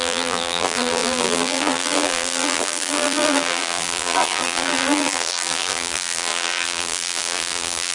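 A flying insect buzzing close by, its hum wavering in pitch, dying away about five seconds in. Short scuffs and rustles in the forest undergrowth come and go, the loudest about three and five seconds in.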